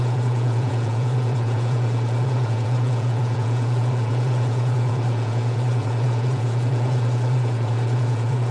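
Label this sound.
washing machine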